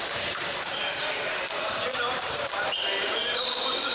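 Echoing hall ambience of voices, with scattered light taps of table tennis balls bouncing at other tables.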